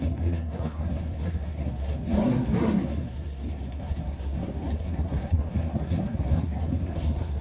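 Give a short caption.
Car engine running at a steady idle.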